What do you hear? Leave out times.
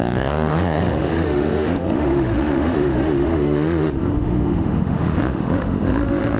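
Racing ATV's engine heard from onboard, revving up and falling back again and again as it is ridden hard around a motocross track.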